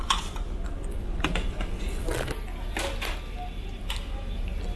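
Ceramic plates and a bowl clinking and knocking against a plastic cafeteria tray as dishes are set on it and the tray slides along a buffet counter: a string of sharp, separate clicks about every half second to second, over a steady low hum.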